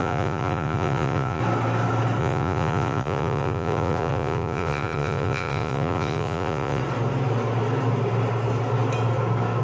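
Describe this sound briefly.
Electric meat grinder's motor running steadily with a low, even hum while frozen ice cream is fed through the auger, with a few faint clicks.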